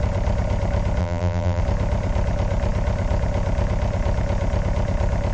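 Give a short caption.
Starter motor cranking the diesel engine of an old camping car, turning it over steadily for a long time without it catching. The fuel system has lost its prime, so diesel is not reaching the engine.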